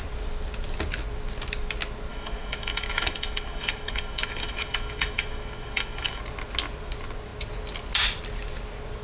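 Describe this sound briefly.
Plastic laptop screen bezel being pried loose along its edge with a small flathead screwdriver: a run of small clicks and crackles as its clips give.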